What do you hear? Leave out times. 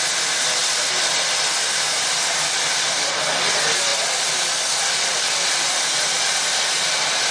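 Gas torch flame hissing steadily as it heats a glass piece held on a punty rod.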